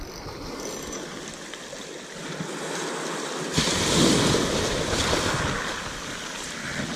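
Small waves breaking and washing over a shingle beach, with a louder surge of surf about three seconds in that slowly fades.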